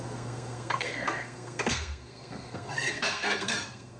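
Ceramic plates clinking and clattering together as plates are taken off a stack from the cupboard and set down on the counter, in a few short bursts of knocks with a little ringing.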